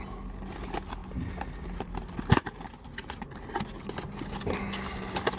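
Cardboard blaster box of trading cards being opened by hand: scattered clicks and scrapes of the cardboard as the flap is worked open, with one sharper snap about two and a half seconds in.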